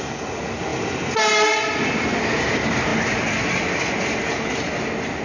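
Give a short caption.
Indian Railways diesel locomotive running light at speed through a station.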